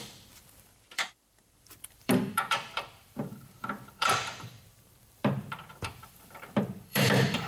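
Ratchet wrench and socket working on the steel hitch bolts: scattered metal clicks and clanks with brief ringing as the half-inch bolts are snugged up, the loudest knock about six and a half seconds in.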